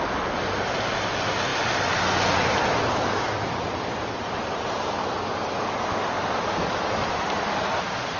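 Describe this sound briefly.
Cars and trucks passing on a wet highway, their tyres hissing through water on the road, with faint engine hum under the spray.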